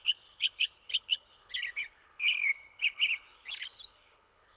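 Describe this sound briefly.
Robin singing: short chirping phrases repeated in loose runs.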